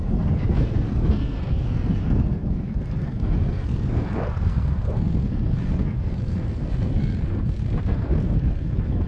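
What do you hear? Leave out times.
Wind buffeting the microphone over a steady low rumble from the boat's Suzuki outboard motor and the sea against the hull.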